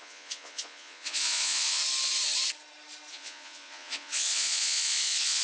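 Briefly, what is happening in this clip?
Cordless drill boring into wood in five bursts.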